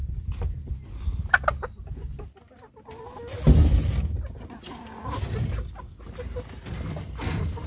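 Chickens clucking now and then, with a loud thump and a rush of noise about three and a half seconds in.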